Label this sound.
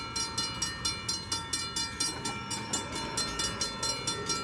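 crossing bell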